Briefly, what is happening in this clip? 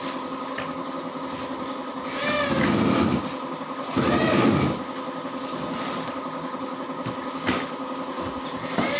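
Table saw motor running with a steady hum, ripping wood strips. Its pitch dips and recovers each time a board is fed through.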